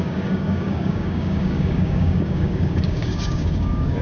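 Steady low rumble of a vehicle driving, with a faint voice underneath in the first second.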